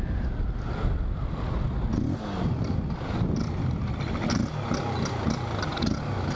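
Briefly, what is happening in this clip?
Motorcycle engine running while riding, its pitch rising and falling as the rider accelerates and eases off.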